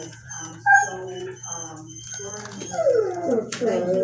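A dog whining in a string of short, high cries, then longer wavering, falling howl-like cries near the end.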